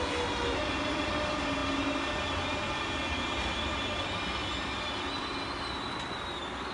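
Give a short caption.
Great Northern electric multiple unit moving slowly along the line.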